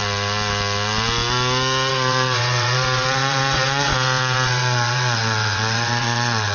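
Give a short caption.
McCulloch Pro Mac 700 two-stroke chainsaw running at high revs while cutting through a large log, the engine pitch wavering with the load.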